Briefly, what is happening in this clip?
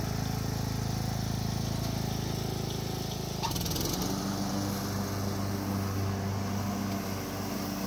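Riding lawn mower's engine running steadily while towing a small load.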